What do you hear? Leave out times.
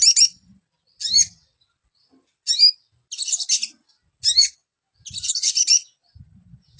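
Male olive-backed sunbird singing: rapid, high-pitched chirps and twittering trills in repeated bursts.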